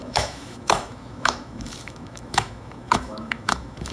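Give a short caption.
Slime activated with Tide laundry detergent making sharp clicking noises as fingertips poke and press into it.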